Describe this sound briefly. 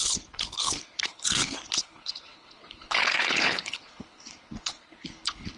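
Potato chips being crunched and chewed close to the microphone: sharp, irregular crunches and mouth noises.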